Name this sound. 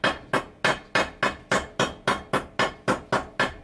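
hammer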